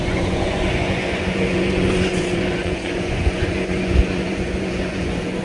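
A steady low motor hum under outdoor background noise, with irregular low rumbles of wind on the microphone.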